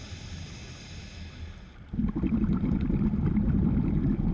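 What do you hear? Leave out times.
Scuba diver breathing through a regulator underwater: a hiss on each inhale.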